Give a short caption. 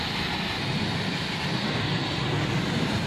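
Pressure washer running steadily as its spray gun jets water onto a car's bodywork: a constant hiss of spray over a low motor hum.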